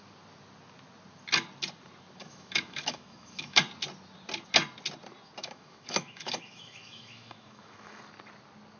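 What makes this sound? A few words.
shift linkage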